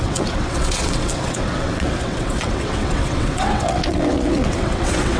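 Kittens eating wet cat food from a tray, with small smacking and clicking sounds. About three and a half seconds in, a low cooing call lasts about a second.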